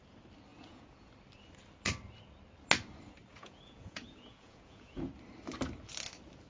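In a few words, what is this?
torque wrench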